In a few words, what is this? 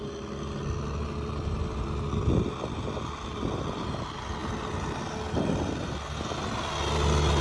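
tractor engine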